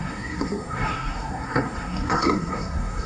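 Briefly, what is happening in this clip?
Scattered sharp metal clicks and light taps from hand work on a riding-mower deck's blade-brake pad.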